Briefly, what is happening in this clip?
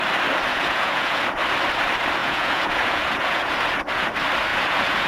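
Waterfall: thin streams of water falling from a rock ledge and splashing below, a steady even hiss.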